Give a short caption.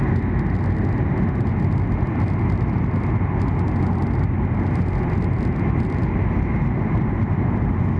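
Steady interior noise of an E7 series Shinkansen travelling at speed, heard inside the passenger cabin: a constant low rumble with a rushing hiss over it.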